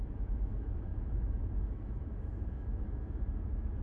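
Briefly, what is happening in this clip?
Steady low rumble of a car driving along a city street, heard from inside the cabin: engine and tyre noise at a constant cruising pace.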